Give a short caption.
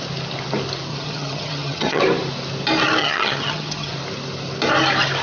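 Gram-flour potato and onion pakoras sizzling as they deep-fry in hot oil in a metal wok. A slotted metal spatula stirs them and scrapes against the pan in several short strokes.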